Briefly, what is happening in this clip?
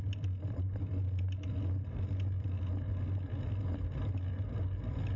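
Steady low rumble of wind buffeting and road vibration on a bicycle seat-post-mounted GoPro Hero 2 while riding in traffic.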